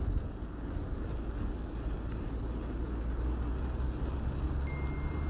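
Steady wind and road noise from riding an electric bike along a road, heavy at the low end. A thin, high, steady whine joins about five seconds in.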